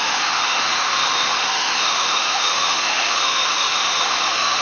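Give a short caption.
Handheld hair dryer blowing steadily, a rushing stream of air with a faint high whine, drying freshly brushed-on glass enamel.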